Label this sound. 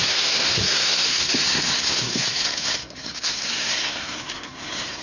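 plastic bag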